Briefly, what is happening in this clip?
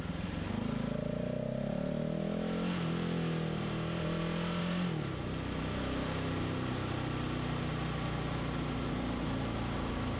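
Vehicle engine on a slow lap of a race circuit.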